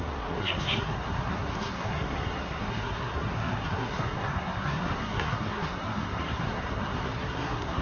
Erchong Floodway, New Taipei City - Hot summer
Basketball, Birdsong, Rode NT4+Zoom H4n